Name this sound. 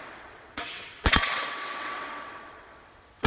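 submachine gun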